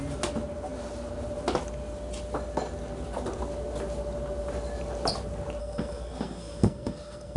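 Stainless-steel refrigerator doors being handled and opened: a series of separate clicks and knocks from handles, latches and door panels. Under them run a steady low hum and a constant thin tone.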